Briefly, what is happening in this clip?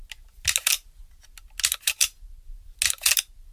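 Firearm magazine being handled.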